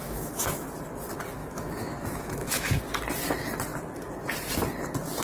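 Pages of a picture book being turned and handled: a few soft paper taps and rustles over a faint hiss.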